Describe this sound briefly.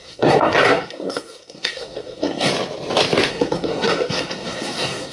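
Scissors and a knife cutting through packing tape on a cardboard box, with the cardboard flaps tearing and rustling and tissue paper crinkling, in irregular bursts with short pauses.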